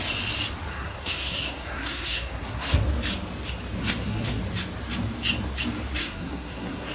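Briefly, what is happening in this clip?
Gem Micromatic single-edge safety razor scraping through thick lather and stubble on a scalp, in a long run of short repeated strokes.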